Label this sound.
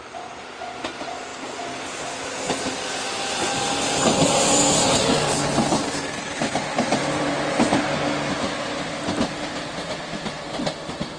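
train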